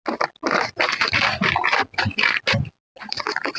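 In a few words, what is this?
paper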